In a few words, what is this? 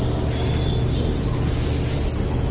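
animal call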